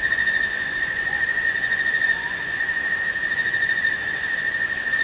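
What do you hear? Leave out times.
Steady chorus of insects, such as crickets, chirring on one unbroken high pitch.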